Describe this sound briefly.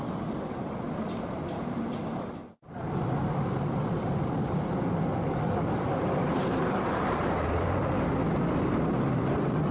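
Coach bus engine running as the bus manoeuvres, over steady outdoor traffic noise.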